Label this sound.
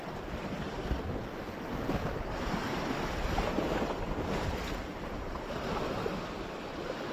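ocean waves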